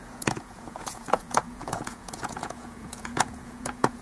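Plastic dragon toy figures being handled and set against each other: irregular light clicks and knocks, over a faint steady hum.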